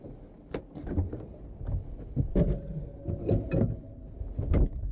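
Irregular knocks, clicks and thuds of cupboard doors and kitchenware being handled in a small motorhome kitchen, with a brief held squeak-like tone about halfway through.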